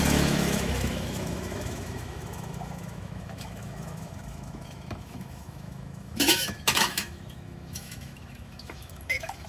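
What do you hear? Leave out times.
Glasses, a glass jar and a metal spoon clinking and knocking while limes are squeezed in a hand press and a drink is stirred, in short sharp knocks scattered through.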